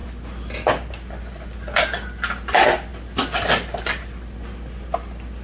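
Metal hand tools clinking and clattering as they are handled on a workbench: about half a dozen sharp knocks and clicks, the loudest about three seconds in.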